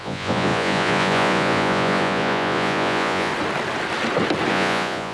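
Steady rush and splash of water as a large voyageur canoe is paddled close past the water's surface, with a few light knocks, easing off near the end.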